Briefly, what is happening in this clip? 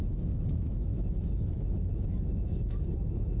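Airbus airliner accelerating down the runway on its takeoff roll, heard from inside the cabin: jet engines at takeoff power and wheels on the runway make a loud, steady low rumble.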